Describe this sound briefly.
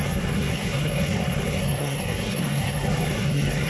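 Air ambulance helicopter running with its rotor turning, a steady high turbine whine over a low rotor rumble.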